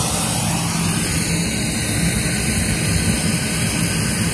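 A vehicle engine running steadily with a constant low hum under a hiss.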